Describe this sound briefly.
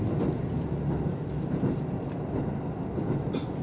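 KiHa 54 diesel railcar under way, heard from inside the car: the diesel engine drones steadily under power.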